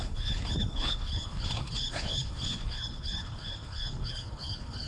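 A bird calling a long, even run of short chirps, about three a second, over a low rumble of wind on the microphone.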